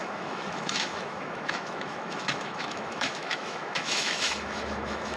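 Hand digging tools chopping into the ground: five sharp strikes, roughly one every three-quarters of a second. A low steady hum sets in just after the strikes.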